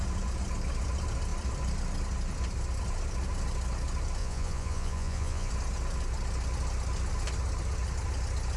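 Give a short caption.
Cessna 150's four-cylinder Continental O-200 engine and propeller at idle, a steady low drone heard inside the cabin as the plane rolls out on the runway after landing.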